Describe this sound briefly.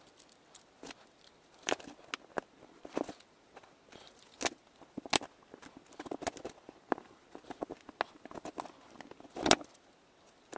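Small metal parts and tools handled on a wooden tabletop: scattered light clicks, taps and clinks.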